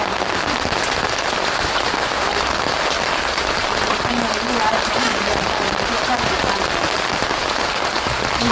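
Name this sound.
rain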